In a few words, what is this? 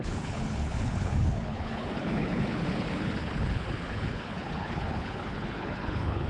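wind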